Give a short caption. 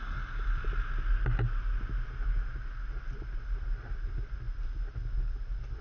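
Steady rushing and low rumble of movement noise from a camera travelling along a street.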